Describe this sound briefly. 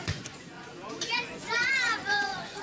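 A volleyball struck by hand during a beach rally.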